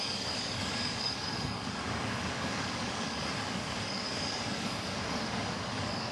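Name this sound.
jet engine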